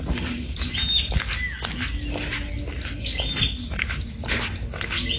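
Birds calling: short chirps that rise and fall, one every second or two, over a faint steady high-pitched tone.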